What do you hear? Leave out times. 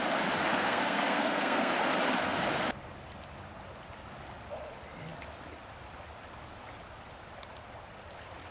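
Flowing stream water, a steady rushing hiss.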